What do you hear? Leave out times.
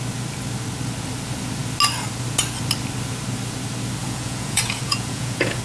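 A metal spoon clinks now and then against a small ceramic bowl and a glass mixing bowl as soaked red onion is spooned into a salad.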